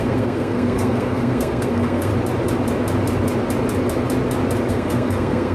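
Stir stick scraping and ticking against a small mixing cup as thickened epoxy resin is stirred, a quick, uneven run of light ticks over a steady background hum.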